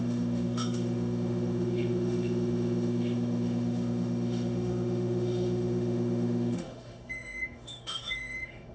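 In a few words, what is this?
microwave oven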